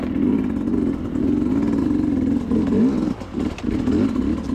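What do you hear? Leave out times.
Enduro dirt-bike engines revving hard and unevenly under load on a steep climb, the pitch rising and falling as the throttle is worked.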